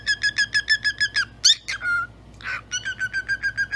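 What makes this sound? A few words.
cockatiel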